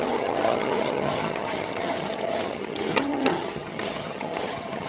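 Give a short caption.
Gas-fired live-steam model tank locomotive running on its track, its exhaust beating in an even rhythm over a steady hiss of steam.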